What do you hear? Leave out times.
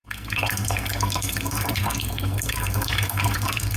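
A thin trickle of water from a single-lever mixer tap left slightly open, running at a minimum flow of about 25 litres per hour. It falls as a quick patter of small splashes over a low steady hum.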